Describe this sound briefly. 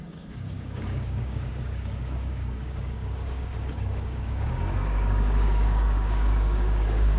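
Boat's outboard motor running steadily.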